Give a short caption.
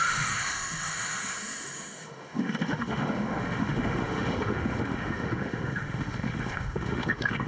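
Scuba diver breathing through a regulator, heard underwater through the camera's housing. A hissing inhale gives way to a long bubbling exhale.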